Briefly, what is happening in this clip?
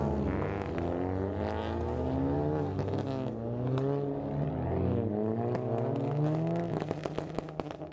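Sports car engines revving hard, the pitch climbing and dropping again and again.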